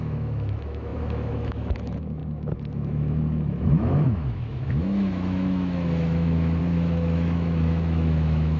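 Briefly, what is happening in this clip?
Jet ski engine running under way, its pitch rising and falling again and again as the throttle is opened and eased, with water rushing under the hull.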